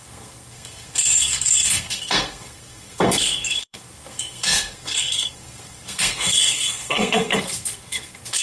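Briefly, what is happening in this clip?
Cowbell struck over and over in play with an African grey parrot.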